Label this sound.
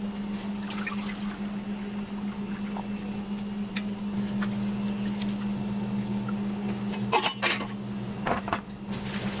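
hand mixer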